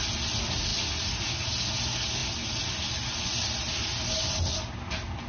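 Pork ribs frying in hot oil: a steady sizzle that drops away suddenly near the end, with one short knock just before it stops.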